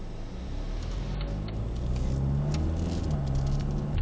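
Car engine and road noise heard from inside the cabin. About a second in, the engine note climbs a little as the car picks up speed, with a few faint clicks.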